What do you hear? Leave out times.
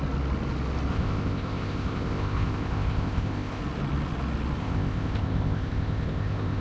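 A boat engine running at low speed with a steady low hum.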